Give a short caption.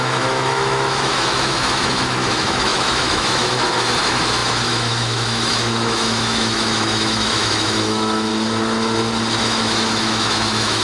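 Car engine and exhaust heard from inside the cabin, cruising at fairly steady revs through a road tunnel, the pitch rising and falling only slightly.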